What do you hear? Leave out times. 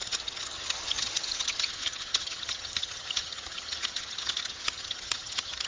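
A piece of meat sizzling in a small pan over a wood fire, with fine crackling throughout.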